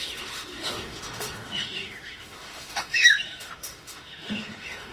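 African grey parrots chirping, whistling and chattering in short, scattered calls, with one loud sharp squawk about three seconds in.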